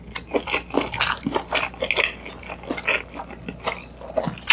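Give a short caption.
Close-miked ASMR eating sounds: chewing of an Isaac Toast sandwich (toasted bread with egg and shredded cabbage), with wet mouth noises and crunches in an irregular run of clicks.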